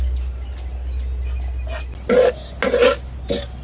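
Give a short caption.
A wooden spoon scraping and tapping against a pan as grated coconut is stirred and dry-roasted until browned, in a run of short sharp scrapes and knocks.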